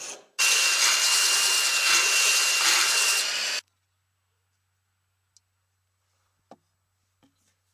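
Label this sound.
hand file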